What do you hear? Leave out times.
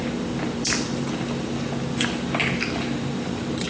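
Someone eating with her fingers: faint chewing with a few short, sharp clicks and crackles from the food being picked apart, over a steady low hum.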